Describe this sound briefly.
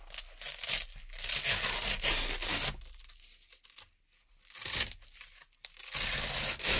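Hook-and-loop (Velcro) circle patches being peeled off a hook-and-loop board one after another.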